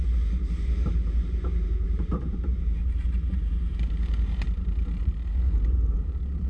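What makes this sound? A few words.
ATV engine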